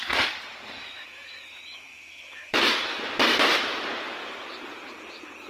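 Aerial fireworks bursting with sharp bangs: two in quick succession at the start, then a third about three seconds in and two more half a second later, each dying away in a long echoing fade.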